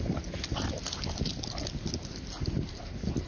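Boots crunching through deep fresh snow at a steady walking pace, each step a soft thud with a crisp crunch.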